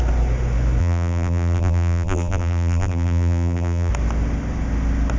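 A steady low machine hum with a few light clicks and knocks.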